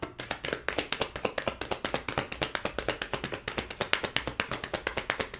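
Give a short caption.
Tarot deck being shuffled by hand.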